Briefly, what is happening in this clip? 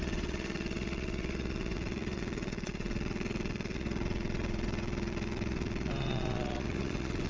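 Go-kart's small petrol engine running, picked up by a camera mounted on the kart.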